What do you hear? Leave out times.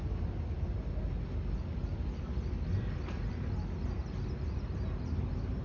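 Outdoor ambience.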